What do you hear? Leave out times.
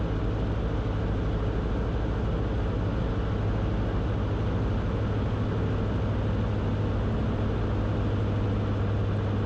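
Cessna 140 floatplane's engine and propeller running steadily at power on the water.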